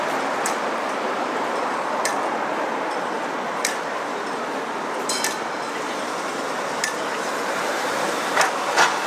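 City street ambience: a steady hum of road traffic, with a sharp tick that repeats about every second and a half.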